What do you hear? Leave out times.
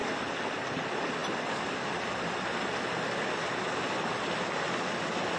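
A Ford pickup truck driving through deep muddy floodwater.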